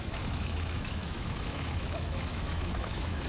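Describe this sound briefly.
Steady low wind rumble on the microphone with outdoor background noise, picked up while riding a bicycle.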